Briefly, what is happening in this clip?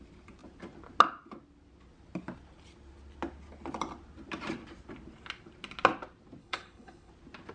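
Plastic clicks, knocks and rattles of a Keurig single-serve coffee maker being loaded: a K-cup pod taken from a wire pod carousel and set into the machine.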